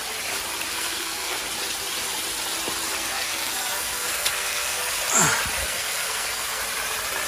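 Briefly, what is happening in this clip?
Small stream trickling and splashing over rocks in a low waterfall, a steady rush of water.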